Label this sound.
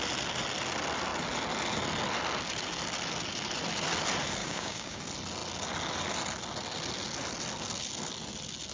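torch flame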